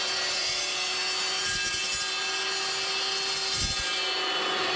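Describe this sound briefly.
Evolution S380CPS dry-cut metal chop saw, its carbide-tipped blade cutting through 1-inch 11-gauge square steel tubing.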